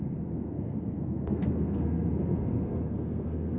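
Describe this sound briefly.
Steady engine and airflow noise inside the cabin of an Airbus A320 in flight, from its two IAE V2527 turbofans.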